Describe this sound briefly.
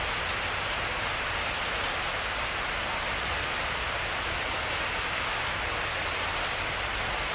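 A steady hiss with no distinct events.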